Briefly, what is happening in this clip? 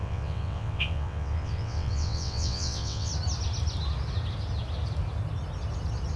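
Countryside ambience: songbirds chirping and trilling in short bursts over a steady low rumble.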